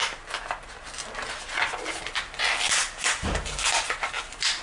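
Plastic blister packaging being pried and bent open from its cardboard backing card: a series of sharp plastic cracks and snaps, the loudest about three seconds in.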